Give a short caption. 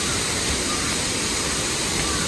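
Mountain stream rushing steadily.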